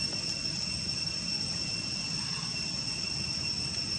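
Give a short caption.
Insects droning in the forest.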